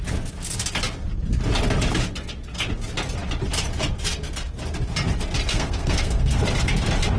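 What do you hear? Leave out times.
Metal clanking and rattling as the folding steel frame of a wheeled grill cart is handled and pulled out of a truck bed: many quick, irregular knocks and rattles over a steady low rumble.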